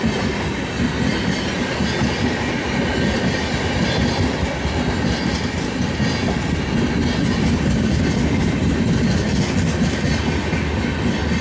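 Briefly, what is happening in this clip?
Express train's passenger coaches rolling past at speed: a steady rumble of steel wheels on the rails with a clickety-clack over the joints.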